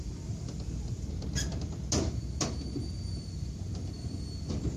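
Children's carousel turning: a steady low rumble from the platform, with a few sharp metallic clacks, the loudest a little after two seconds in.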